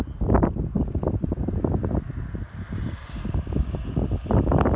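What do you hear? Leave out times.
Wind buffeting a phone microphone in loud, uneven gusts.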